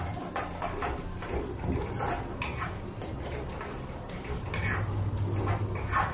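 A steel spoon scraping and clinking against an iron kadhai as chopped onions are stirred, in a run of irregular strokes with the loudest near the end.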